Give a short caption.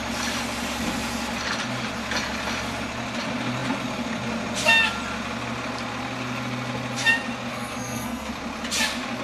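Automated side-loader garbage truck at work: its diesel engine runs steadily, with several sharp bangs as carts are handled and the engine rising and falling in pitch as it revs and pulls away.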